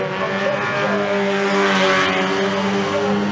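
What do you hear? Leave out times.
Several banger race cars' engines running and revving together as they lap a shale oval.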